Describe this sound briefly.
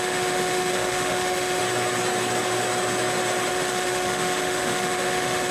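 Table saw running with a steady whine while a board is ripped.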